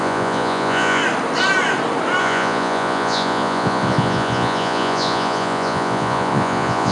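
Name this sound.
crow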